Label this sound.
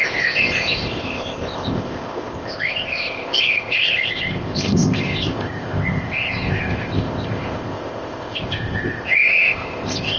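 duckling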